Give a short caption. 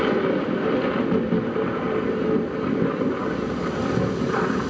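Loud, steady noise of a crowd in a hall: a dense roar of many voices with no single voice standing out.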